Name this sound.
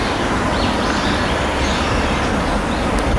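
birds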